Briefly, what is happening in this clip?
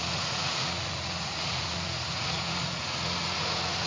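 Belarus 510 tractors' diesel engines running under heavy load as two tractors in tandem pull a loaded sugarcane trolley.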